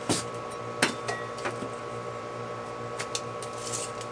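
A few sharp clicks and knocks from handling a pencil and a steel tape measure on foam boards. The two loudest come in the first second, with lighter ticks after, over a steady hum.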